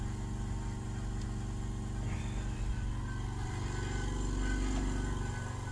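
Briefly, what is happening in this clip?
Engine idling steadily, a low even hum.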